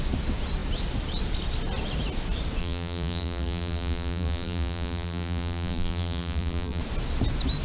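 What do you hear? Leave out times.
Outdoor ambience: small birds chirping now and then over a steady low background noise.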